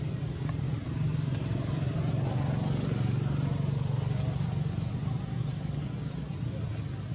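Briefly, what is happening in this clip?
Motor traffic passing on a nearby road, engines and tyres swelling and fading as about four vehicles go by, over a steady low hum.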